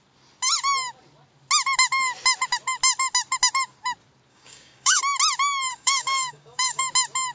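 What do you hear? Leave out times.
Squeaky rubber ring dog toy squeezed over and over, giving quick runs of high, honking squeaks with short pauses between the runs.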